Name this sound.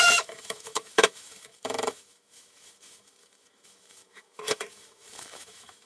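stick blender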